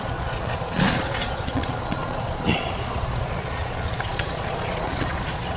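A few sharp, irregular clicks of a knife blade against a freshwater mussel's shell as it is pried open, faint over a low background hiss.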